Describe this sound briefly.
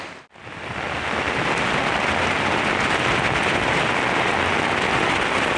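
Heavy downpour: dense rain falling on open lake water and paving, a loud steady hiss.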